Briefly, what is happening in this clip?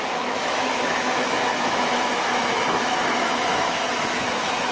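A train passing close by: a steady, loud rush of wheels on rail.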